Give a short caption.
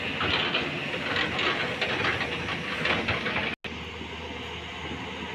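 Heavy diesel machinery running: a loaded tipper truck stuck in mud, its engine under load.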